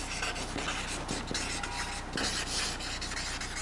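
Felt-tip marker scratching across a large paper pad in many short strokes as words are written, over a steady low hum.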